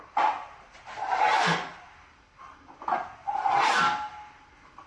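Steel putty knife scraping acrylic filler across a wall, about four strokes, each swelling and fading. Short sharp scrapes alternate with longer drawn-out ones.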